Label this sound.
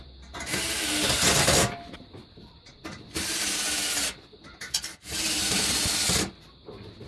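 drill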